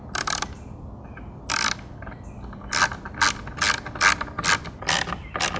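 Small hand ratchet driving T10 Torx screws, its pawl clicking in short bursts: a couple of strokes in the first two seconds, then a regular run of about two to three strokes a second as the screws are snugged up, not overtightened.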